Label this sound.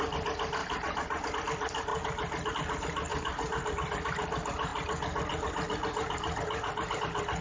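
boat engine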